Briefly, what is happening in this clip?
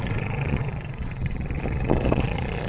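Suzuki LT-Z400 quad's single-cylinder four-stroke engine revving up and down as it is ridden around on loose dirt.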